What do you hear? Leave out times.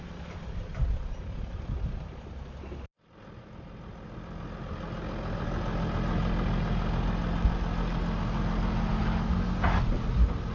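Mercedes Sprinter van's 3.0 L V6 diesel engine running steadily under load as it tows a loaded trailer up a dirt trail.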